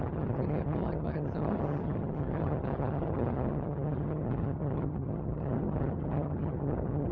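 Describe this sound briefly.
Steady low rumble of a Falcon 9's first stage, its nine Merlin 1D engines still burning, heard from miles away and mixed with wind buffeting the microphone.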